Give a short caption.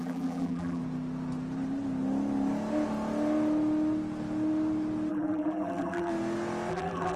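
Race car engine heard from inside the cabin, pulling hard and rising in pitch.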